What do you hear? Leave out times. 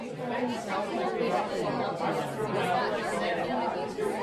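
Crowd chatter: many people talking at once, overlapping voices with no single speaker standing out, fairly low in level.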